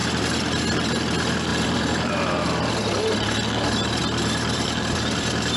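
International Harvester 154 Cub Lo-Boy tractor's small four-cylinder gasoline engine running steadily.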